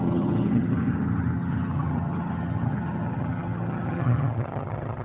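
Land Rover Discovery engine revving hard as it drives up a steep hill climb. The revs hold high, then rise and fall several times as it bounces up the slope, and the engine sound drops away suddenly about four and a half seconds in.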